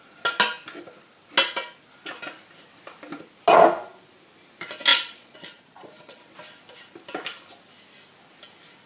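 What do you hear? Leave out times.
Kitchen utensil clinking and scraping against the stainless-steel Thermomix TM31 mixing bowl as it is scraped out.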